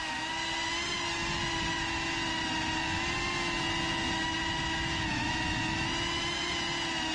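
GEPRC Cinelog35 cinewhoop's motors and ducted propellers whining steadily at a near-constant pitch, heard from its onboard camera, with slight dips in pitch as the throttle eases. The sound cuts off suddenly at the end.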